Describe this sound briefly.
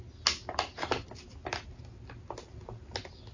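A small package being opened and handled by hand: faint crinkles with scattered sharp clicks.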